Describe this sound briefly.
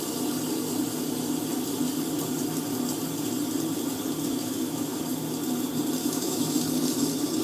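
Tormek T-4 wet sharpening machine running steadily, its water-cooled grindstone grinding a knife's bevel held in a jig, with the motor's hum and the wet hiss of steel on stone.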